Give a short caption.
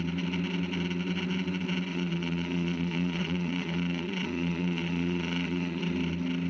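Quadcopter drone's motors and propellers buzzing steadily in flight, heard close up from the camera mounted on the drone. The pitch dips and recovers briefly a few times as the throttle changes.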